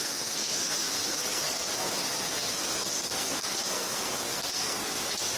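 Steady high-pitched hiss of forest ambience, with two short sharp clicks near the end.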